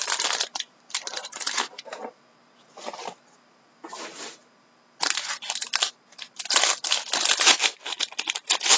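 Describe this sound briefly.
A cardboard trading-card box being opened and a foil pack wrapper crinkled and torn, in irregular bursts of rustling and crackling with short pauses between.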